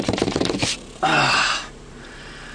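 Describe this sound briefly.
A dove beating its wings against a car's windshield.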